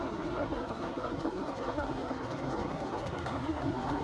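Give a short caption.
Tinplate model train running past on the layout's track: its passenger cars rolling, with a steady mechanical rattle and motor hum.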